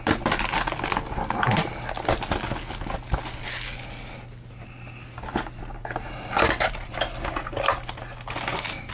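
Plastic shrink-wrap crinkling and tearing as a trading-card box is unwrapped and opened by hand, in irregular crackles and sharp rips. The sound goes quieter for a second or so about halfway, then there is a sharp snap a little after.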